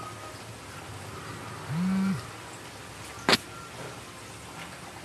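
Oil sizzling steadily as vadas deep-fry in a kadai. A brief low hum of about half a second comes in about one and a half seconds in, and a single sharp click follows a little over a second later.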